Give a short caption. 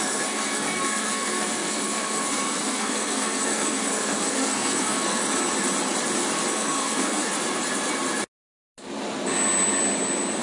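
Steady machine whir with a thin, high, steady whine above it, and no welding arc crackle.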